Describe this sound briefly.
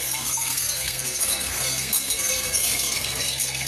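Large cowbells worn by Krampus figures clanging continuously as they run, with a steady low hum beneath.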